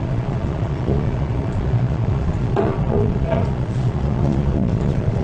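A wheel speed sensor wire being pulled out of its clips on a motorcycle's front brake line: one sharp snap about two and a half seconds in, then a few fainter clicks. A steady low hum runs underneath.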